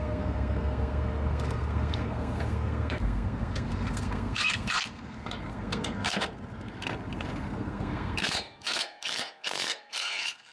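Cordless impact driver hammering in short trigger bursts as it runs out a 10 mm bolt on an ABS sensor wire bracket: a couple of bursts about halfway through, then a quick run of five near the end.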